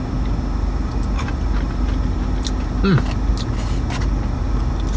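A man eating takeout noodles with a plastic fork from a foam container: faint scattered clicks and chewing over a steady low hum in the car's cabin. About three seconds in, a brief hummed "mm" falls in pitch.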